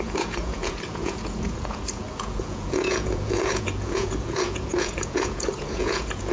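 A person chewing crunchy food close to the microphone: a few soft mouth clicks at first, then steady crunches about twice a second from about three seconds in.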